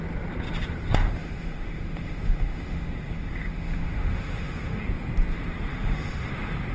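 Steady wind rushing over a GoPro camera's microphone in flight under a parasail, with a low steady hum beneath it and a single faint click about half a second in.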